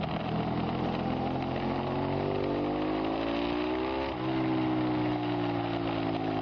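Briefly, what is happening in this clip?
Ducati 848 Evo sport bike's V-twin engine under hard track riding, its pitch climbing and falling with the throttle and jumping at several gear changes, over steady wind rush.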